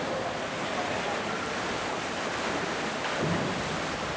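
Steady splashing and churning of water from canoe polo kayaks and paddles in an indoor swimming pool hall.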